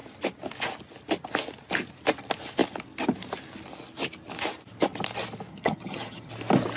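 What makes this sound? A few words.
slime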